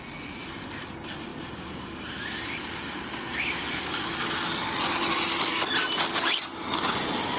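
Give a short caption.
SkyRC Super Rider SR4 electric RC motorcycle running on pavement.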